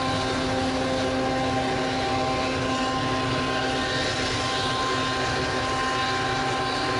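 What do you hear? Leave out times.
Diesel-electric freight locomotive running under power as it hauls a train of hopper cars past at close range: a steady engine drone over rolling wheel noise.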